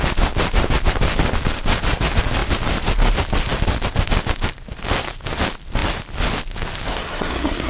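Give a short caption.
ASMR 'helicopter' trigger.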